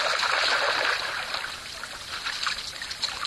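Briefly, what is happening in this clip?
Water splashing and sloshing as African wild dogs and an impala swim and wade through a waterhole. It comes in uneven surges.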